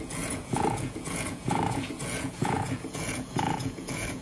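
Scale model Galloway non-dead-center beam engine running slowly on about 10 psi of compressed air, puffing in a steady rhythm of about one beat a second, each beat a sharp puff followed by a short high note.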